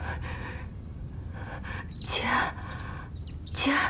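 A woman's breathy, tearful voice: faint breaths, a sharp gasp a little over two seconds in, then a whispered, choked "jie" (sister) at the very end.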